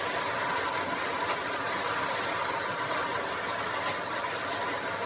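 Tempoyak (fermented durian) mixture frying in a wok on a gas stove while stirred with a wooden spatula: a steady sizzling hiss.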